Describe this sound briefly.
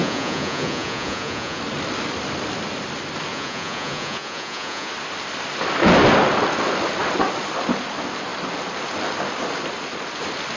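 Heavy rain pouring steadily in a thunderstorm, broken by several claps and rolls of thunder.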